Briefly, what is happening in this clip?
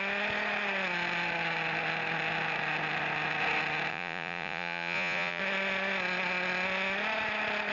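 HPI Savage X SS RC monster truck's small nitro glow engine running, heard close up from the truck itself.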